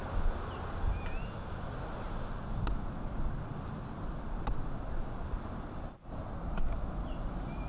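Three sharp knocks, about two seconds apart, with a small bird chirping briefly in the background.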